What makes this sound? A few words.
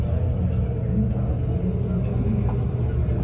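traffic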